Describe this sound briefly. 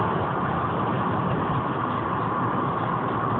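Steady road and engine noise inside a car cruising at about 80 km/h, picked up by a dashcam microphone.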